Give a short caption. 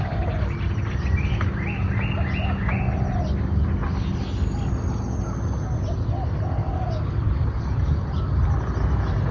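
Birds calling outdoors.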